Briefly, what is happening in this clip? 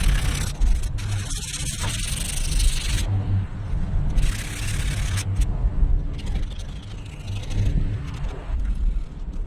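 Sandpaper rubbed by hand over cured body filler on a metal chair base, with a loose sanding disc held flat under the palm.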